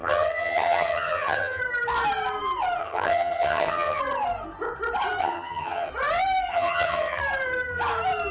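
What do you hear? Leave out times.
A man and two dogs, a yellow Labrador and a brown poodle, howling together: long falling howls from several voices at once, repeated with brief breaks.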